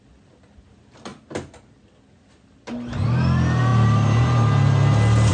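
A few short clicks, then a Eureka commercial upright vacuum cleaner switches on about two and a half seconds in, its motor whine rising quickly in pitch and settling into a steady run.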